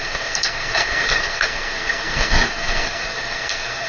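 A few scattered, irregular clicks from a computer mouse and keyboard.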